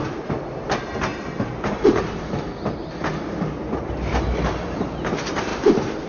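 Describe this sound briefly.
Freight train running along the track.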